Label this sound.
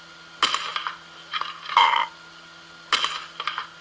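parrot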